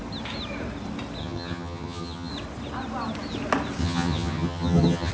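Chicks peeping in a steady run of short high calls, several a second, with a hen clucking softly now and then. A sharp click about three and a half seconds in, and a low thud a second later.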